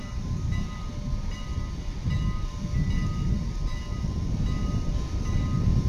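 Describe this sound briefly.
Steam locomotives working close by.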